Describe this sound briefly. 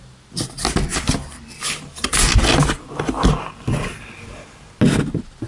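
Bengal kitten's claws scratching and rasping on cardboard: irregular scrapes and rustles.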